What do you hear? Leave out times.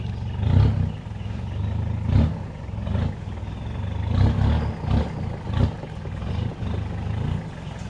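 Toyota Sport Rider 4x4's engine working and revving as the truck climbs a rutted dirt trail, getting louder as it comes close, with scattered knocks and clunks along the way.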